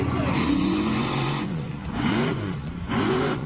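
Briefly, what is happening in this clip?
Monster truck engines run hard under a steady drone.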